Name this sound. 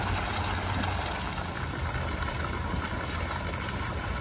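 engine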